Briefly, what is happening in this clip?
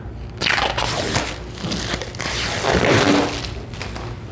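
Freshly CNC-cut extruded acrylic French curves scraping and knocking as they are lifted off the spoil board and handled, in several short spells.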